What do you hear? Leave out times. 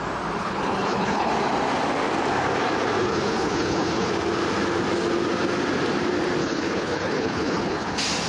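Diesel garbage trucks driving past, engines running with a low rumble and their pitch rising and falling as they pull through and away.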